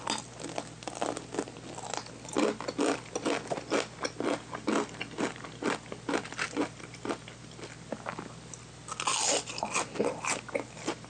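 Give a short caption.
Crunching and chewing of crisp-battered fried chicken drumettes close to the microphone, with many irregular crunches from bites of the coating.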